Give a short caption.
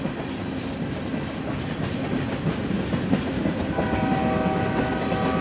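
Union Pacific freight locomotive's air horn sounding four blasts.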